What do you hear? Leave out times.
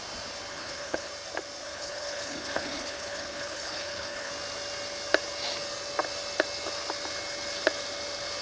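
Wind on the microphone by the lakeshore.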